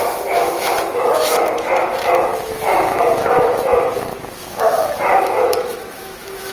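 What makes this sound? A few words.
dog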